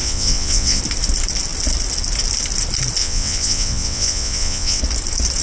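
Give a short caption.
Underwater ambience picked up through a camera housing: a steady high crackling hiss made of many tiny clicks.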